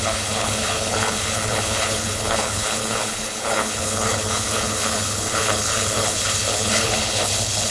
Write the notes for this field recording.
man washing a roof of a detached house with a power washer. bit wind distortion around 1:45. (sony d50)